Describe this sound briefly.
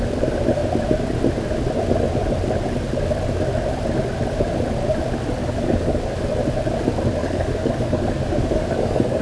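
Steady underwater rumble and hum picked up by a camera submerged in a koi pond, unchanging throughout.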